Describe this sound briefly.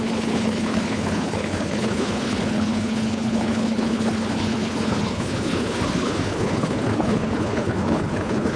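Engine of a WWII-era Marine LVT amphibious tractor running steadily while the vehicle moves through water: a loud, continuous drone with a hum that wavers slightly in pitch.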